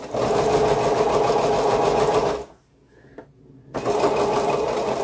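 Pfaff electric sewing machine stitching a curved quilt seam in two runs. It runs steadily for about two and a half seconds, stops for about a second while the fabric is realigned, then runs again.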